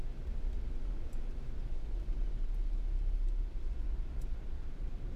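Steady low cabin rumble of a camper van driving on a wet road, engine and tyre noise heard from inside the vehicle.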